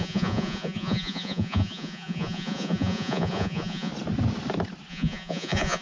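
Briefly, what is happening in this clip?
Knocks and bumps against a Hobie fishing kayak's plastic hull as a hooked fish is handled aboard.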